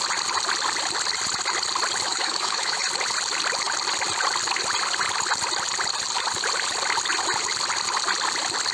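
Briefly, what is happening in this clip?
Aquarium water bubbling and trickling steadily, with a dense patter of many small bubbles, as from an air-stone bubble column.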